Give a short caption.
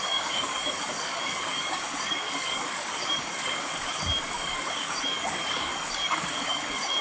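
Steady, high-pitched chorus of insects in subtropical forest.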